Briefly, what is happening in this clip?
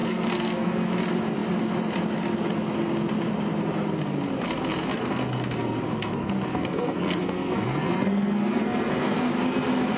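Volvo B10BLE bus's rear-mounted six-cylinder diesel engine thrashing under way, heard from inside the saloon with the engine cooling fan running.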